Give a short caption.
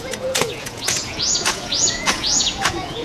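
Hand hoe chopping into dry, clumpy garden soil.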